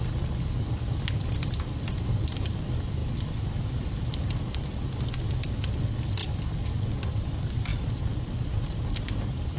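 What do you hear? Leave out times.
Wood fire burning in a fireplace: a steady low rumble with frequent irregular crackles and spits from the burning logs.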